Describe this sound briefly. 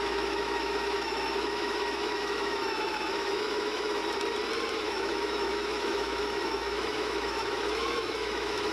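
Electric espresso grinder running steadily as it grinds a double shot of espresso beans at a fine setting.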